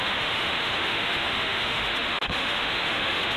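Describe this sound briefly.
Loud steady static hiss from an 808 keychain camera's recording, unchanging throughout, with no motor or propeller tone heard through it.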